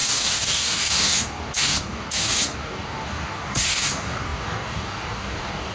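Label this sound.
spray gun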